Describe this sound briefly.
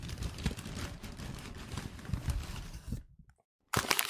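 Takeaway food packaging being handled and opened, crinkling and tearing.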